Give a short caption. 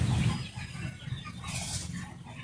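Muscovy ducks in a pen making many short, soft clucking calls, scattered and overlapping.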